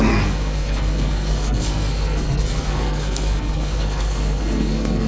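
A steady low hum under an even background hiss, with faint voices near the end.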